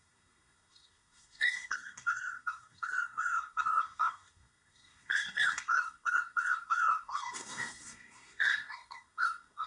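Husky puppy 'singing': a string of short, high-pitched yipping howls, about three a second, in two runs with a pause between. There is a brief scuffing noise during the second run.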